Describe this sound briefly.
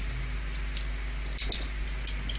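Whole spices (cinnamon, cloves, star anise) frying in hot oil in a kadai: a scatter of small crackles and sizzles.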